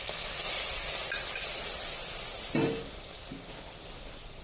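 Milk poured into hot ghee in a non-stick kadhai, sizzling with a steady hiss that slowly dies down as the milk cools the fat. A light clink about a second in and a louder knock near three seconds.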